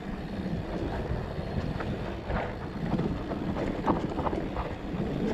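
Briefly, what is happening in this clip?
Mountain bike rolling down a dry dirt trail: steady wind rush on the microphone and tyre rumble over the dirt.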